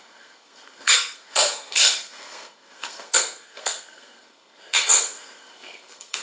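Metal clacks from a Pro-Press crimping jaw being worked by hand while it sticks and won't open fully: a string of sharp, irregularly spaced clacks and clicks.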